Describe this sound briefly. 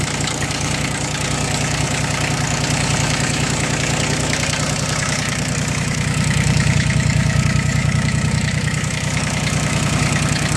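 Yanmar YM1602's three-cylinder diesel engine, just started, idling steadily.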